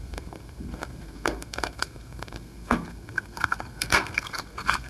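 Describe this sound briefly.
Small plastic containers clicking and tapping against a glass dish as glitter, tiny beads and foam pieces are shaken out into it, with a few brief rattling pours.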